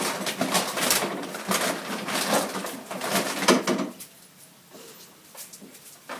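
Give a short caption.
A coonhound rummaging with its head in a loaded wagon: bags and packaging rustle and crinkle in irregular bursts.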